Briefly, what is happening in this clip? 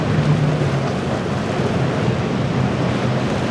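Outboard-powered center-console boats running fast through choppy water: a steady hiss of wake, spray and wind on the microphone under the low drone of the outboards.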